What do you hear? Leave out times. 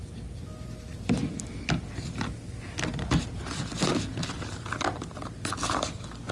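Stiff drawing paper coated in oil pastel being handled and shifted on the work surface.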